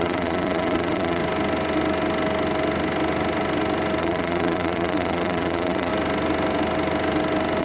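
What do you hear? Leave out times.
Cine film projector running: a steady mechanical whirr with a constant tone through it, never changing in level or pitch.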